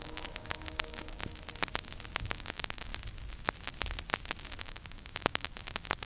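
The last held pianissimo chord of a string quartet's slow movement fades out about two seconds in. What follows is the gap before the next movement, filled with crackling static and many scattered clicks.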